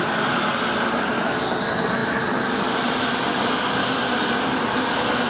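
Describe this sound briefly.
Gas torch flame burning with a steady rushing noise, used to burn off old antifouling paint from a boat's hull.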